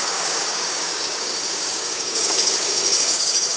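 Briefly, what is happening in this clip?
Insects outdoors.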